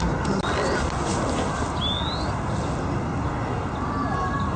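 A short rising bird chirp about two seconds in, over steady outdoor background noise, with two sharp clicks in the first second.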